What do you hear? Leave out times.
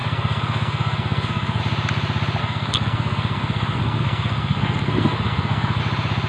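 A steady, unchanging motor drone, like a small engine running at a constant speed, with a few faint clicks over it.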